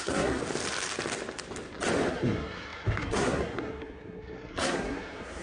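Aerial fireworks going off: about four loud bangs, one to two seconds apart, each trailing away into crackle.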